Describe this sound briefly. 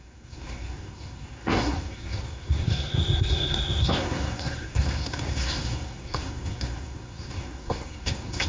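Outdoor swamp ambience.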